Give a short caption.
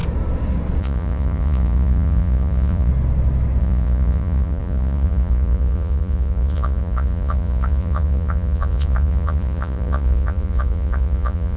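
Scania S500 truck's diesel engine running under a low rumble heard from the cab, its level stepping up and down several times.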